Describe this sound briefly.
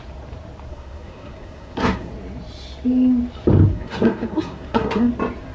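Cookware being handled: scattered knocks and clatter of pans, a cutting board and a glass pan lid being moved and set down.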